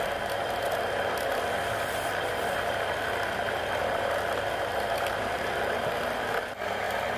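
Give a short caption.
Belt-driven homemade wood lathe running steadily, its pillow-block bearings and pulleys spinning a wooden bowl with a steady mechanical hum.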